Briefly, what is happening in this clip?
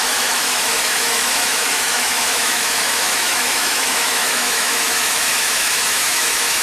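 A steady, unbroken hiss, spread evenly from middle pitches up into the highest, with no rhythm, breaks or changes.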